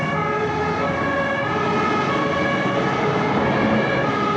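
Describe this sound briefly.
German two-tone fire service sirens (Martinshorn) sounding on emergency vehicles, their high and low notes alternating in a steady rhythm.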